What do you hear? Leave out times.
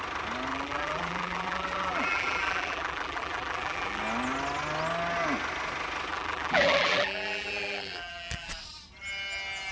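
A series of livestock calls.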